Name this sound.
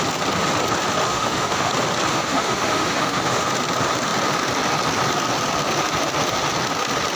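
rain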